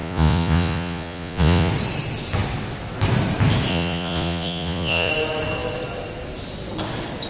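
Basketballs bouncing on a hardwood gym floor, irregular thuds that echo around a large hall, with short high squeaks in between.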